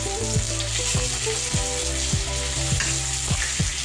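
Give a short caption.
Floured chicken breasts frying in butter in a stainless steel pan: a steady sizzle, with a metal utensil scraping and clicking against the pan as the pieces are moved.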